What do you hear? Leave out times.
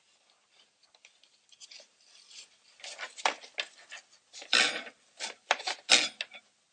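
Paper-plate-and-card hat being handled while a ribbon is tied onto it: paper rustles and light knocks. They start faint and scattered.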